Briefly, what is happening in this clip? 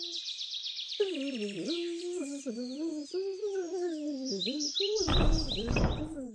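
A wandering hummed tune, the little golden creature's humming, over a steady bed of birdsong chirping.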